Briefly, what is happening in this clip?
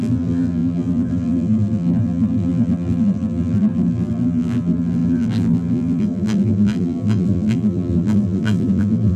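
A steady low mechanical rumble.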